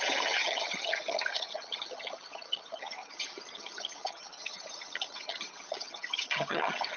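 Water dripping and trickling off a bull moose's head and muzzle as it feeds on aquatic plants in a pond, with many small drips. There is a louder splash about six and a half seconds in.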